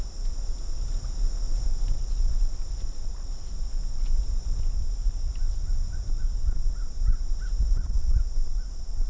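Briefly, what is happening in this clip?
Marsh ambience: a steady high-pitched insect drone over a gusty low rumble of wind on the microphone.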